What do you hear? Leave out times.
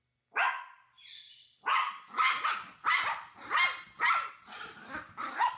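A chihuahua barking in a frantic run.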